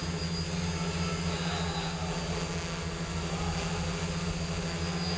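Loud, steady machine hum: one constant low tone under an even hiss and rumble.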